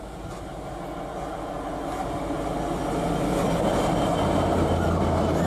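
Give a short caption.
Class 66 diesel-electric locomotive's two-stroke EMD V12 engine hauling a container freight train past: a low, steady engine drone that grows louder as the locomotive approaches and passes close by.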